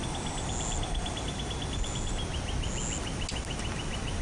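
A steady run of short, high-pitched chirps, about ten a second, dropping slightly in pitch about halfway through, over an outdoor background, with two sharp clicks about three and a half seconds in.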